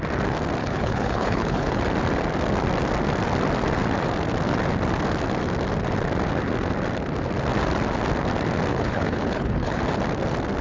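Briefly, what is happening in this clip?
Steady rush of wind over the microphone of a camera riding on a radio-controlled airplane in flight, mixed with the noise of its electric motor and pusher propeller running.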